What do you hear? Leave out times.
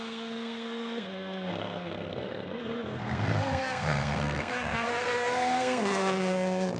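Rally1 rally cars driven hard on a stage, the engine note rising and falling through gear changes and lifts. The sound changes abruptly several times as different passing cars are cut in.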